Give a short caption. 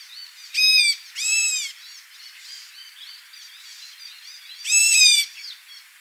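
An animal calling repeatedly: short, clear, high calls that each rise and fall in pitch.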